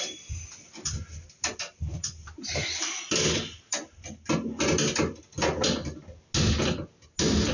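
A screwdriver working at the wiring inside a fluorescent light fixture's metal housing, making irregular clicks and knocks, with several louder scraping rattles in the second half.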